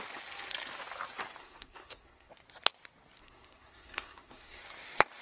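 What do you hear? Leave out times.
Eggs frying in a pan, with a steady sizzle for much of the time and scattered small clicks and knocks.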